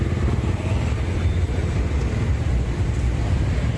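Steady low rumble of road traffic, with motor vehicles running.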